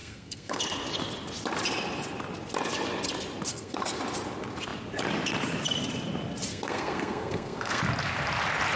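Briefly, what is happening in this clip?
Tennis rallies.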